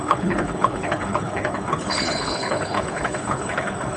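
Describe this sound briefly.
Rotary bouillon-cube pressing machine running, giving a fast, steady clatter of clicks as it presses and ejects the cubes.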